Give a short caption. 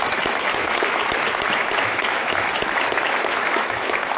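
Audience applauding.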